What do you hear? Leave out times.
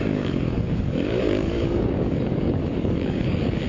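Dirt bike engine picked up by a helmet camera, revving up and down with the throttle and gear changes as it is ridden around a motocross track.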